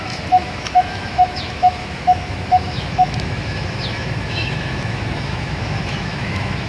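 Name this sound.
bird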